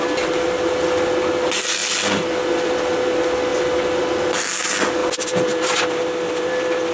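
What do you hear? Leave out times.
Stick welding on sheet steel: the arc crackles steadily over a constant hum.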